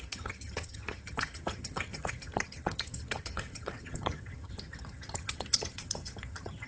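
Bengal cat licking food off a plate: a steady run of faint licking clicks, several a second.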